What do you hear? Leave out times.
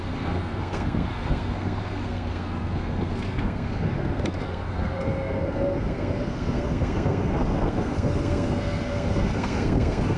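Long-reach hydraulic excavator's diesel engine running steadily under load as it digs and swings.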